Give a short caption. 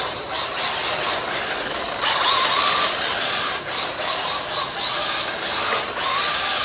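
Mini RC drift truck's electric motor and geartrain whining under full power as it is driven. The pitch shifts with the throttle, and the whine cuts out briefly several times when the throttle is released.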